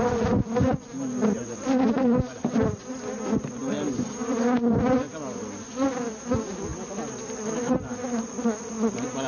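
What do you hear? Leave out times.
Honeybees buzzing in numbers around an opened traditional grass-wrapped basket hive, with a steady high-pitched hum above the buzz and scattered knocks from the hive being handled.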